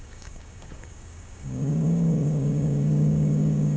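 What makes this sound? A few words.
cat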